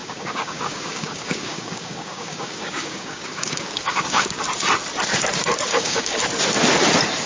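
A husky and a malamute play-wrestling, panting, with scuffling and crunching in the snow that grows busier and louder from about three and a half seconds in.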